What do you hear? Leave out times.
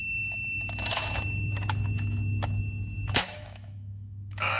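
Adventure Force Thundershot, a spring-powered hammer-action foam dart revolver, cocked and fired shot after shot.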